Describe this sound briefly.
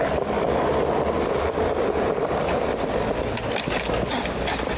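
Skateboard rolling over stone paving.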